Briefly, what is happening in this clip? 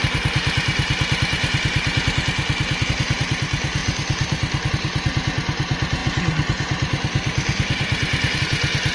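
An engine idling steadily, its low pulses evenly spaced.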